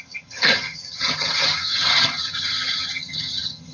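Two dogs nosing and pawing through loose straw while hunting for a hidden rat: a dry, uneven rustling with small scuffs and snuffles.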